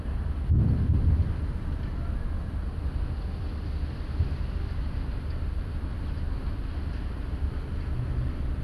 Berlin, Plänterwald, Spree - cement factory at night
place revisited on World Listening Day, industrial sounds travelling across the river. The cement factory is busy all night and day.
(Sony PCM D50, DPA4060)